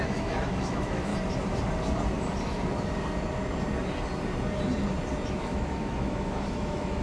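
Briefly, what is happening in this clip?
Cabin noise inside a Cercanías commuter electric train on the move: a steady rumble of wheels and running gear on the track, with a faint whine that slowly drops in pitch as the train slows on its approach to a station.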